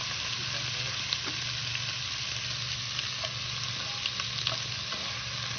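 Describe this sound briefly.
Raw chicken thigh pieces with shallot, garlic, ginger and chiles sizzling in hot oil in an enameled cast-iron Dutch oven while being stirred with a wooden spoon: a loud, steady sizzle that eases off a little over time, with a few faint ticks.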